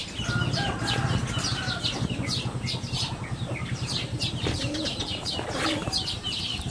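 Small birds chirping faintly, a rapid run of short, high chirps, each falling in pitch, several a second.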